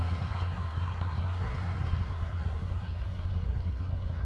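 Motorcycle engine idling with a steady, fast-pulsing low rumble, which stops near the end.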